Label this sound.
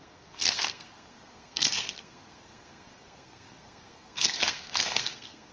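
plastic packaging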